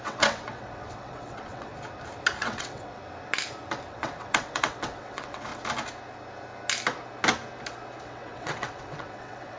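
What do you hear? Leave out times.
Irregular sharp clicks and taps from a hand screwdriver working screws out of a Samsung NP355V5C laptop's plastic base, and from the small screws being handled; a few louder clicks stand out among softer ones.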